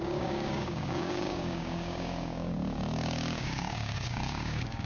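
2008 Yamaha Raptor 700 quad's single-cylinder four-stroke engine revving hard, its pitch rising and falling with the throttle as it runs up to and over a sand jump close by.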